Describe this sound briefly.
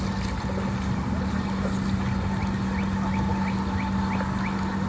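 Steady low hum of a distant motorboat engine across the water.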